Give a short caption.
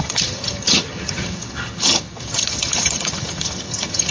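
Crunchy slime packed with tiny foam beads being stretched, folded and squished by hand, giving dense irregular crackling, popping and crinkly tearing sounds in spells with short pauses.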